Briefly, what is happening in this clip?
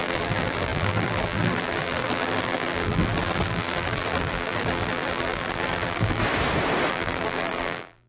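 Steady rush of wind and sea.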